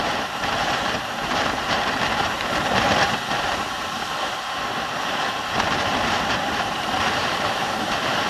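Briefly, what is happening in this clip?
Riding sound of a Yamaha NMAX 155 scooter's single-cylinder four-stroke engine running steadily at street speed, mixed with road and wind noise on the rider's camera.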